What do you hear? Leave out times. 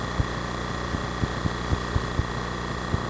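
Playback noise of an old videotape transfer with no programme on it.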